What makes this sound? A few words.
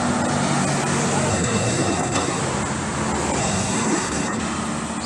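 road traffic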